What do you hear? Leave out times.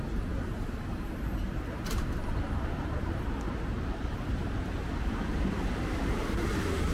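City street traffic noise: a steady rumble of cars driving along a busy boulevard.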